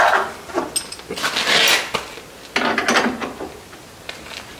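A few scrapes and knocks as parts of a table saw and a metal frame are shifted and handled, the loudest a drawn-out scrape about two seconds in.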